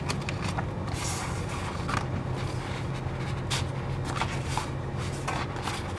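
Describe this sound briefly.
Paper and card rustling and sliding with light taps, as the tags, cards and pages of a handmade junk journal are handled and turned, over a faint steady low hum.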